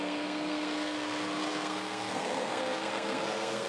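Chevrolet square-body pickup race truck's engine running hard at high revs through a mud pit, a loud, steady note with a few brief wavering dips and rises in pitch about halfway through.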